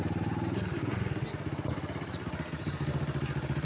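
A small engine running steadily nearby, with fast, even firing pulses, growing fainter after about a second and a half. One sharp knock sounds just before two seconds in.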